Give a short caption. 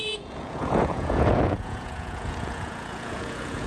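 Motor scooter ride heard from the pillion seat.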